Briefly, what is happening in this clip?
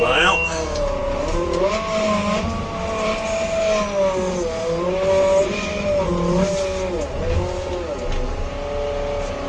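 Merlo 42.7 telehandler's diesel engine, heard from inside the cab, rising and falling in pitch as the machine is driven and worked.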